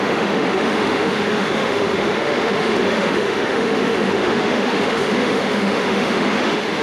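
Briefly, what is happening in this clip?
An electric-hauled freight train passing close by: a long, steady rumble and clatter of its wheels running on the rails, even in loudness throughout.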